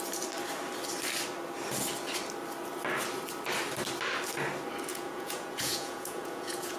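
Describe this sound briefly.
Cardstock and paper pieces being handled and pressed down by hand: scattered rustles, crinkles and light taps, with a faint steady hum underneath.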